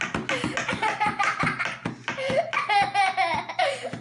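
A toddler laughing hard, with a rapid run of slaps from a flat hand hitting a wooden tabletop.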